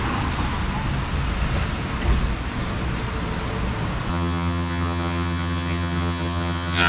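Steady low rumble of street traffic and outdoor city background, with a short call near the end.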